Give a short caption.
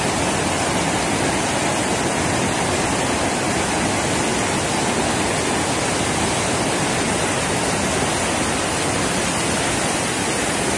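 Steady rushing roar of floodwater pouring from the Three Gorges Dam's spillway outlets and churning in the river below.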